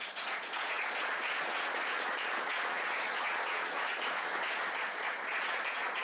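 Audience applauding: many people clapping, breaking out suddenly and holding steady.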